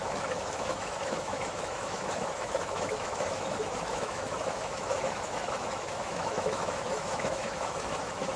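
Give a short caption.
Steady hiss of rain during a thunderstorm.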